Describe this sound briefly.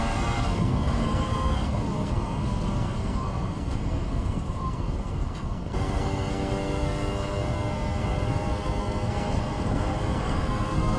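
Suzuki Satria 120 single-cylinder two-stroke engine pulling along on the road. Its pitch sags.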